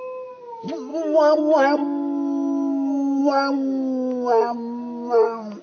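Dog howling: a howl tails off in the first second, then a long, held howl starts about a second in and slowly falls in pitch, with short wavering yelps breaking in several times, before it stops near the end.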